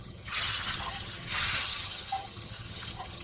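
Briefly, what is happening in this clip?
Hot oil tempering of cumin, garlic, dried red chillies and curry leaves sizzling as it is spooned onto cooked toor daal.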